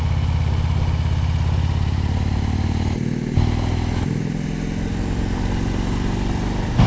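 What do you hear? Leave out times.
Harley-Davidson Ultra Limited's V-twin engine running while riding.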